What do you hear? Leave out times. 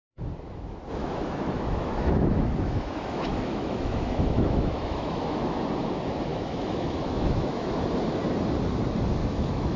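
Ocean surf breaking and washing over the rocks, with wind rumbling on the microphone.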